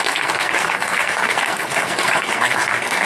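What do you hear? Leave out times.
Audience and panellists applauding: dense, steady clapping.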